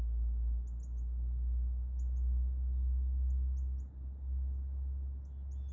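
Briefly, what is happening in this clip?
Small songbirds chirping and calling with short, high notes.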